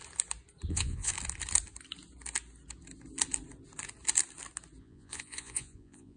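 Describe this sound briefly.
Plastic 3x3 Rubik's cube being turned by hand.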